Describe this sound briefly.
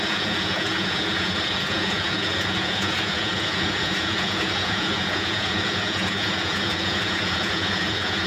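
CNC lathe dry-turning a metal shaft held between chuck and tailstock, a rough CNMG insert cutting with the coolant off. The spindle runs and the tool cuts with a steady, unchanging machining noise and a constant hum underneath.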